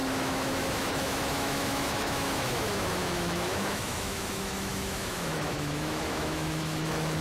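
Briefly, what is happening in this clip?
RC airplane's motor and propeller, heard from a camera on the plane, droning over heavy wind rush on the microphone.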